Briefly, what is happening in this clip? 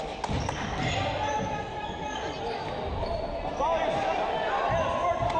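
Basketball game in a gymnasium: a ball dribbling on the hardwood floor amid the shouts and chatter of players, coaches and spectators, echoing in the hall.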